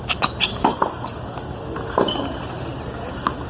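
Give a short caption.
Tennis ball struck back and forth by rackets and bouncing on a hard court in a baseline rally.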